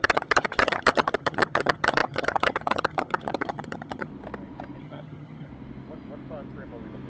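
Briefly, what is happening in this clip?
A small group of people applauding: a few scattered claps that quickly thicken into steady clapping.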